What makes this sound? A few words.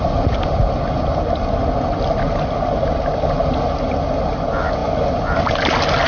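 water splashing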